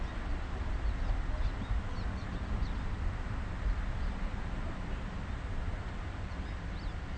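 Outdoor field ambience: a steady low rumble with faint, scattered bird chirps.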